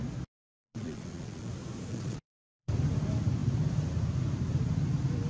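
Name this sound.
noise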